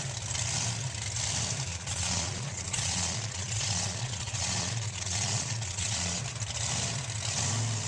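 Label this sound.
truck engine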